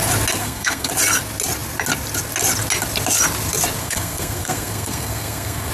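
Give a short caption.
Chopped onions and garlic sizzling as they fry in oil in a pot, stirred with a spatula that clicks and scrapes against the pot again and again.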